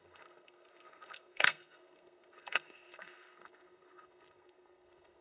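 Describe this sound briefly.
Hand tools on a small wire terminal.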